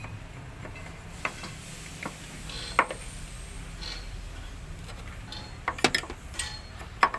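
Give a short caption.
A steel open-end wrench clicking and clinking on a bolt as it is turned and repositioned in short strokes, making a string of irregular sharp metallic clicks. A low steady rumble runs underneath.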